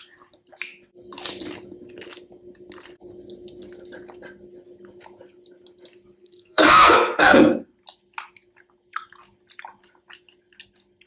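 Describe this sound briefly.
Close-up mouth sounds of eating panipuri: wet chewing with small crackles as the crisp puri shells and their spiced water are eaten.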